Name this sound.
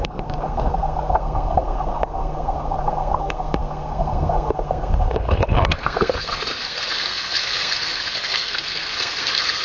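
flowing water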